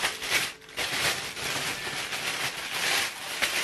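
Crinkly paper or plastic packaging being handled close to the microphone: a continuous, irregular rustling and crinkling with a brief lull about a second in.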